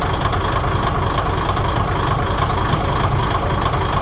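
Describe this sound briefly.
Diesel railcar engines idling steadily.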